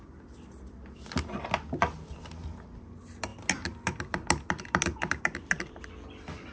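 Metal spoon stirring in a cut-glass tumbler of water, clinking against the glass: a few taps about one and a half seconds in, then a quick, even run of about six clinks a second for some two and a half seconds.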